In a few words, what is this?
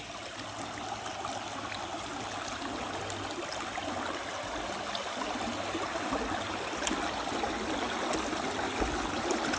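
creek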